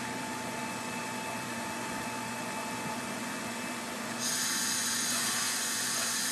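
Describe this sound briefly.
Handheld plasma cutter, guided by a Plasma Glide template tracer, cutting metal.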